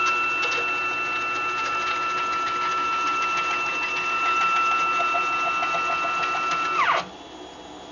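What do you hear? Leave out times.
K2CNC router's Y-axis stepper motor and 10 TPI ball screw driving the gantry during a jog move: a steady whine with a grinding, rattling noise that rises in pitch as the move starts.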